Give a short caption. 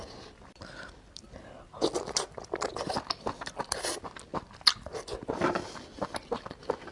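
Mouth sounds of someone chewing and biting soft sea snail meat: a steady run of short wet clicks and crackles.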